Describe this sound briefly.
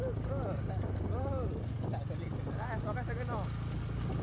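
Steady low rumble of a motorcycle riding along, with a man's voice calling out over it in drawn-out rising-and-falling sounds.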